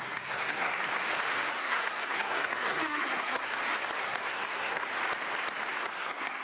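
Audience applauding, a dense patter of many hands clapping that builds about half a second in and thins a little near the end.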